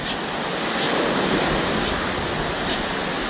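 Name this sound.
surf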